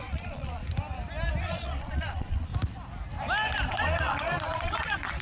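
Spectators shouting and calling out indistinctly at a youth soccer match, growing louder and more excited a little past the halfway point, with a few sharp clicks among the voices. A low rumble of wind on the microphone runs underneath.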